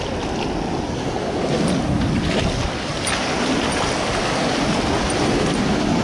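Surf washing around in shallow water with wind buffeting the microphone, a steady low rushing noise.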